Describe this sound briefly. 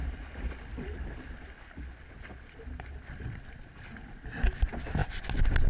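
Log flume boat floating along its water trough: water rushing and sloshing around the hull, with low wind rumble on the microphone.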